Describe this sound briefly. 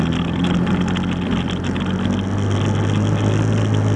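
Four-wheeler (ATV) engine running under way.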